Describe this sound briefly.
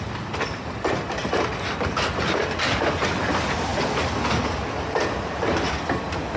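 Railroad passenger coaches rolling past, a steady rumble of steel wheels on rail broken by irregular sharp clacks.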